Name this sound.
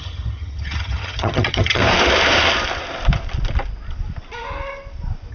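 plastic barrel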